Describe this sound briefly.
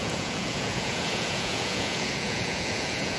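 Steady rush of a river running over rocks and riffles.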